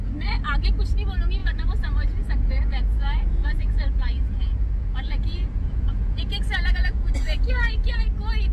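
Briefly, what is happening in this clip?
Steady low rumble of a car driving, heard from inside the cabin, with people talking over it.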